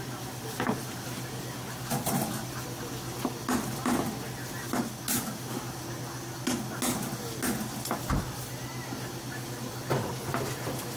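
Kitchen work: about a dozen irregular sharp knocks and clacks of hard tools on a hard surface, over a steady low hum.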